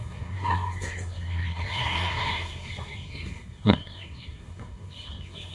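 Barnyard fowl clucking and chirping in short, repeated calls. About three and a half seconds in there is a single sharp knock, a kid goat's hooves landing on a concrete block.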